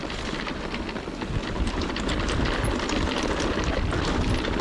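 Electric mountain bike riding down a rough trail: tyres on loose stones and the chain and frame rattling, with many sharp clicks and knocks, over a steady wind rumble on the action-camera microphone.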